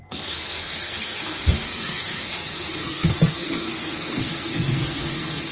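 Bathroom sink tap turned on about a third of a second in, then water running steadily into the basin.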